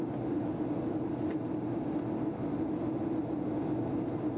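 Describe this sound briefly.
Airliner cabin noise in flight: the steady rumble of the jet engines and airflow, with a strong low hum.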